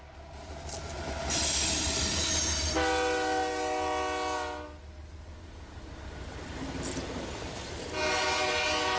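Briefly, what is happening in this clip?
Freight train locomotive sounding its multi-chime air horn in six separate blasts of different lengths as it approaches and passes.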